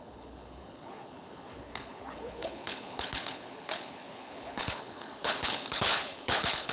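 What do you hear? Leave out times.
Ground fountain firework spraying sparks with a steady hiss, cut by sharp cracks.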